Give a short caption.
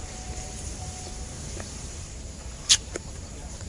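A mouthful of raw guava being chewed.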